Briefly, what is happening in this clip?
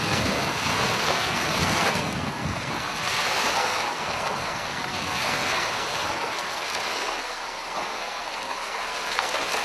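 Wind gusting on the microphone over small lake waves lapping.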